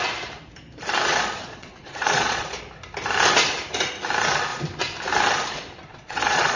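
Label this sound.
hand tool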